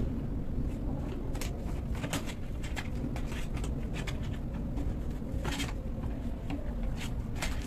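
Kittens playing on a tiled floor: scattered soft taps, scuffs and clicks of paws and claws on the tile and against slippers, the loudest about five and a half seconds in, over a faint steady room hum.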